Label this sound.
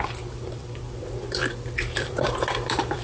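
slime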